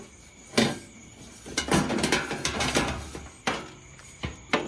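Plastic clicks and knocks, with a longer scraping rustle about two seconds in: a Jeep Wrangler JK's plastic cowl panel being handled and worked loose.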